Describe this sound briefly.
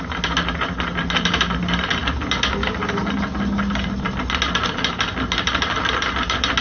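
Wooden treadle spinning wheel running while yarn is plied: a steady rattle of fine clicks from the turning drive wheel, treadle and whirling flyer.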